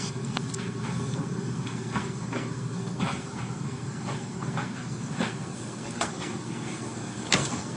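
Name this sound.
knocks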